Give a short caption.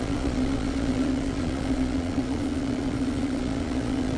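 Steady hum and drone of a crab-processing line's machinery, with a constant tone over a wash of machine noise.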